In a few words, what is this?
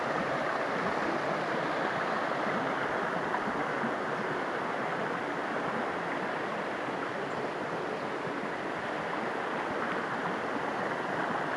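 stream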